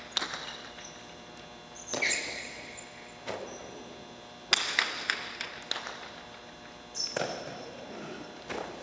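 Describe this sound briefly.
Sharp cracks of a jai alai pelota striking the wall and floor during a rally, about a dozen impacts at uneven intervals, each ringing on briefly in the large fronton hall.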